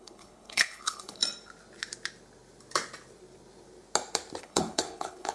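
A metal spoon clinking against a glass bowl. A few scattered clinks come first, then from about two-thirds in there are quick repeated clinks as an egg is stirred into the batter.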